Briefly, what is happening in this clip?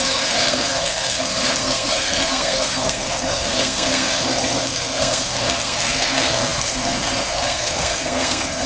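Stick (shielded metal arc) welding arc crackling and sizzling steadily as a weave bead is run on flat plate.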